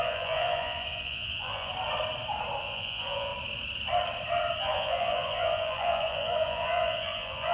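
A pack of rabbit-hunting dogs baying in many overlapping cries, the sign that they are running a rabbit. The cries thin out for a couple of seconds and then pick up again.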